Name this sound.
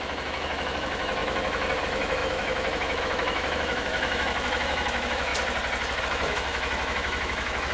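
motorcycle engine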